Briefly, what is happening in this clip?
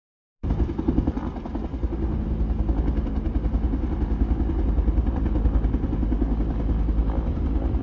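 Wildfire-fighting helicopter flying, its rotor beating steadily with a low, continuous engine tone.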